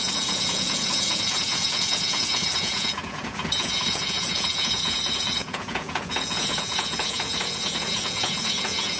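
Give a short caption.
Forged steel axe head being ground on a shaft-driven abrasive wheel: a steady, hissing grind of steel against the stone that breaks off briefly now and then as the blade comes off the wheel.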